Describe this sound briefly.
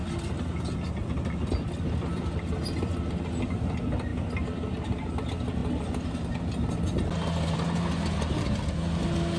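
A D20P bulldozer's diesel engine running steadily as the machine works.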